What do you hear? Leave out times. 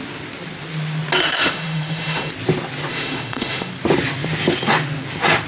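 Fingers mixing and pressing a crumbly milk-powder dough in a ceramic bowl: irregular soft squishes and light knocks against the bowl.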